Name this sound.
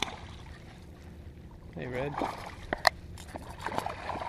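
fish splashing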